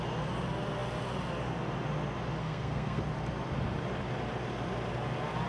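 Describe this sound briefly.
Steady motor hum of a camera drone in flight, its pitch stepping up and down as it manoeuvres, over faint distant voices.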